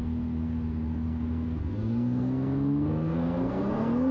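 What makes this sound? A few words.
truck engine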